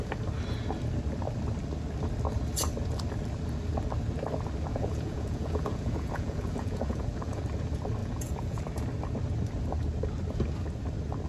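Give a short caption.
A large enamel stock pot of chicken and broth at a rolling boil: steady bubbling with many small irregular pops, and a couple of sharper clicks.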